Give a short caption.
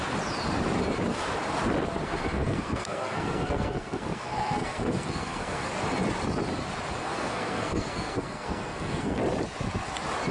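Emergency vehicle siren wailing.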